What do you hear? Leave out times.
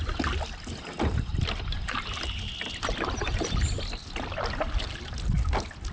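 Canoe paddling on a calm river: irregular paddle splashes and drips, with water trickling along the hull and low knocks. A few short, high bird calls sound faintly now and then.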